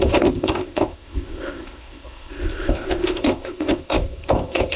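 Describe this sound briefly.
Irregular clicks, knocks and rattles of hands and tools working on the car battery's terminal clamps, fitting and tightening the connections.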